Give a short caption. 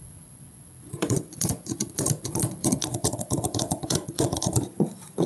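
A steel pick scraping and clicking against a rusted screw head on a rusty iron bank part, picking rust out of the screw.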